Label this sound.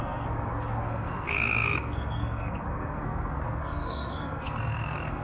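frogs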